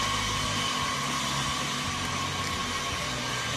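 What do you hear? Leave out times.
Steady hiss and hum of a large store's background noise, even throughout, with a faint steady tone running through it.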